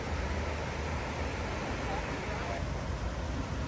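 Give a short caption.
Steady rush of falling water from the 9/11 Memorial's South Pool waterfall, a 30-foot drop into the pool.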